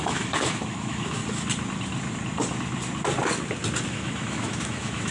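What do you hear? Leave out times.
Small lorry's engine idling steadily.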